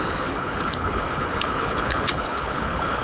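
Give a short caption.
A passenger train hauled by a ZSSK class 361 electric locomotive passes close by on a curve, with the coaches running past and the wheels squealing.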